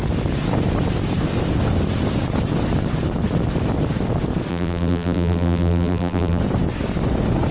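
Wind buffeting the microphone as a loud, continuous low rumble, with ocean surf washing beneath it.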